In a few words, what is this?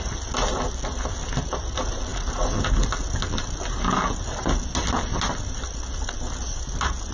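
craft materials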